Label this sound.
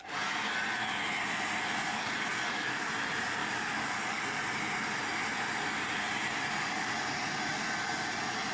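hair dryer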